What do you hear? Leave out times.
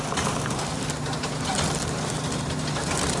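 Ride-on miniature train running along a leaf-strewn track: a steady low engine hum under the clatter and crunch of the wheels on the rails.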